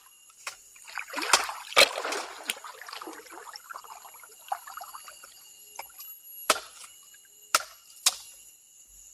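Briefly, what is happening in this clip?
A machete chopping firewood on a log.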